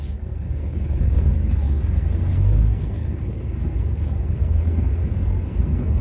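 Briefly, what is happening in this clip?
Low, steady rumble of a 2003 Dodge Ram 2500 pickup, heard from inside the cab as it drives slowly pushing snow with its plow.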